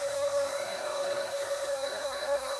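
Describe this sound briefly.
Portable electric spray gun running steadily with a high-pitched whine while spraying paint onto a motorcycle frame. It is used in place of a compressor.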